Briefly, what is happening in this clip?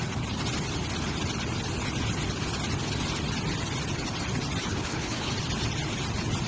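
Steady rush of a flood-swollen waterfall pouring into its churning plunge pool, one even roar of water with no change.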